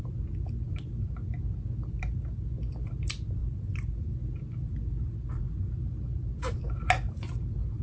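Someone sipping a drink through a straw from a plastic tumbler: soft sucking, swallowing and small mouth clicks over a steady low hum. A few sharper clicks come near the end.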